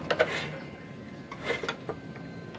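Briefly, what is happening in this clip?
A MIG torch's Euro connector being pushed into a wire feeder's socket and its collar screwed tight by hand.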